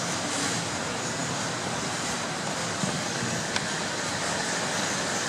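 Steady background hiss of room tone through an open microphone, with one faint click about three and a half seconds in.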